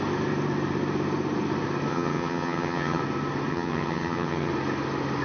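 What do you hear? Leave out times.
Peterbilt 379 semi truck's diesel engine running as the truck maneuvers with its trailer, its speed shifting up and down.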